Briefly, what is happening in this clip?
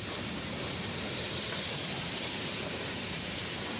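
Freight train of open hopper cars and tank cars rolling past at a steady speed, steel wheels running on the rails in an even, continuous rumble.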